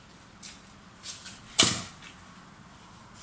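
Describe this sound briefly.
Hands working stiff palm leaves into floral foam: a few short, crisp rustles and clicks.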